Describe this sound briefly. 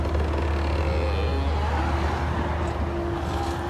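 Komatsu PC138US excavator's diesel engine running steadily with a low drone while the machine works, scooping soil and lifting the full bucket.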